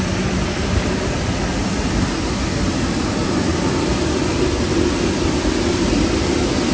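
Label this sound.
traffic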